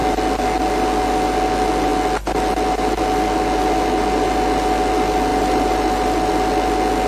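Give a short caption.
Steady hiss and hum of a live broadcast audio feed.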